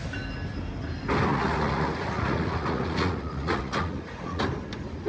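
Norfolk Southern diesel freight train striking a semi-trailer at a level crossing: a loud grinding rush that jumps louder about a second in, with several sharp metal bangs. The locomotive's horn sounds near the end.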